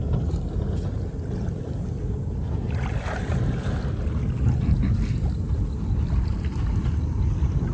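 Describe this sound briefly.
Water sloshing and splashing as a man wades and works a woven bamboo basket scoop through the water, over a steady low rumble of wind on the microphone.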